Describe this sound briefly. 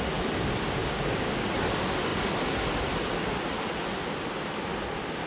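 Ocean surf breaking on a rocky granite shore, a steady wash of noise.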